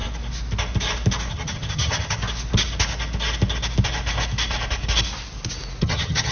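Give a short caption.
Handwriting on paper, the writing tip scratching in quick, irregular strokes.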